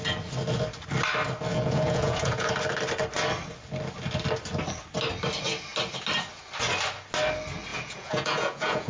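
Screwdriver working stiff screws out of an oven's bake element mount: irregular metal scraping and sharp clicks inside the oven cavity.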